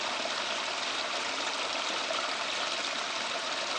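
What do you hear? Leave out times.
Steady running and splashing water from a backyard pond and pool water feature, an even rushing sound with no breaks.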